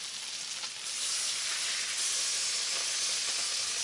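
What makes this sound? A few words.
frying food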